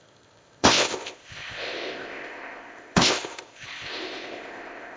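Two rifle shots from a shooting range, about two and a half seconds apart, each followed by a long echo rolling off the surrounding hillsides.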